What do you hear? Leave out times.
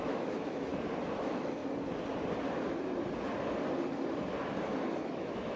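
Tender and passenger cars of a steam-hauled passenger train rolling past at speed: a steady rumble of wheels on rail with a rapid clickety-clack over the joints.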